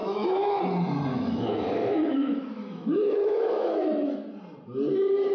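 A young man screaming in a high falsetto voice: long drawn-out wails that bend up and down, break twice, and end in one long held scream.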